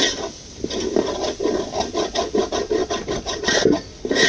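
Metal spoon scraping and stirring around a metal pot of hot oil with onions and whole spices, in quick repeated strokes about three a second, over the bubbling of the oil.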